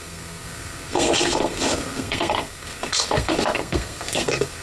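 Light clatter of kitchen objects being handled on a worktop: short knocks and clinks in several small clusters.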